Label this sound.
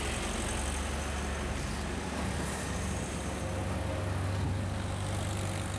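truck engine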